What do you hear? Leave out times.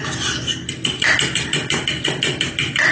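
Metal spoon beating an egg in a small bowl.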